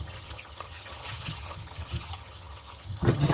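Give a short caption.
Food sizzling and bubbling steadily in a lidded pan on the stove, with a couple of short knocks.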